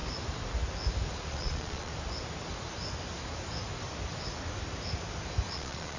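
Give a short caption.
Reeves's muntjac barking.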